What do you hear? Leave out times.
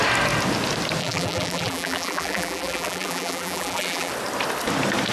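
Battered vegetable leaves deep-frying in hot oil.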